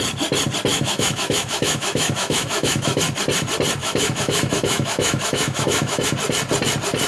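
Folding pruning saw cutting through a thin, freshly cut willow branch, with rapid, even back-and-forth strokes, several a second, that keep up steadily.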